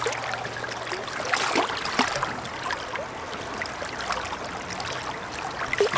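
River current flowing with small irregular splashes and trickles as hands work a trout free inside a landing net held in the water.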